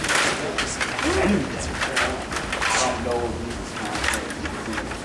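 Stiga table hockey game in play: irregular clacking and knocking of the rods and plastic players being worked, with people talking in the background.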